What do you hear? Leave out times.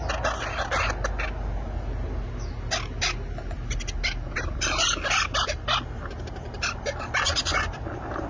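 Baby parrot chicks giving their begging calls during hand feeding.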